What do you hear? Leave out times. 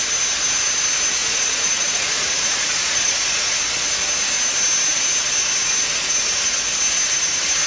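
130-amp CNC plasma torch cutting steel pipe.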